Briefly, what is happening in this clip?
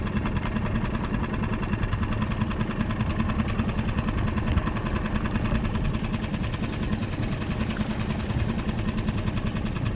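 Small outboard motor on a skiff running steadily, a constant low drone.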